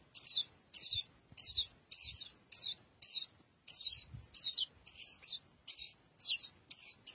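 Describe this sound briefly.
Songbird nestlings begging for food at the nest.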